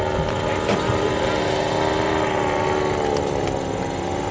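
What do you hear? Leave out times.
Paramotor engine of a powered paraglider droning steadily overhead.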